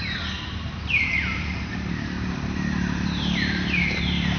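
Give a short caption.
A chorus of birds calling.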